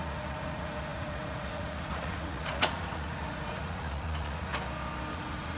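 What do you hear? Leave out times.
Tracked excavator's diesel engine running steadily at a distance, a low drone.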